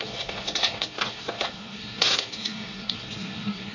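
Hand-cranked die-cutting and embossing machine, a Sizzix Big Shot, being cranked to roll a plastic-plate sandwich with an embossing folder through its rollers: a run of irregular clicks, with a louder click a little past halfway.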